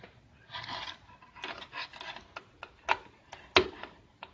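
Handling noise at a repair bench: a couple of short rustles, then a series of small sharp clicks and taps, the loudest about four seconds in, as meter test probes are handled and placed on a TV circuit board.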